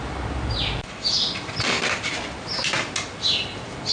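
A small bird chirping faintly, about half a dozen short calls that each fall in pitch. A few light clicks come with them, the loudest about two seconds in.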